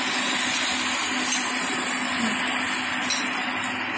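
Boiled Maggi noodles tipped into a kadhai of hot frying onion-tomato masala, with a steady sizzle that fades slightly. Three short sharp clicks of the metal spatula against the pan.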